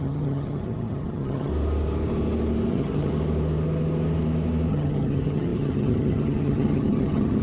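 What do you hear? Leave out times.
Cabover Peterbilt 362 semi truck running at highway cruising speed: the diesel engine drones steadily at a constant pitch over road and tyre noise.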